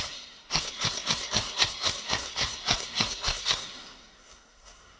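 Quick running footsteps, about four a second. They break off briefly about half a second in, go on for about three seconds, then fade out.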